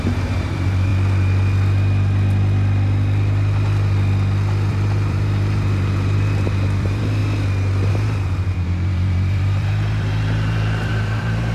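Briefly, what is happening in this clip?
An off-road vehicle's engine running steadily under way, its pitch shifting a few times.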